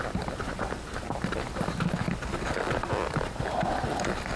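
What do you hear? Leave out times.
Barefoot horse walking on a dirt road shoulder, hooves clopping in an uneven run of soft knocks.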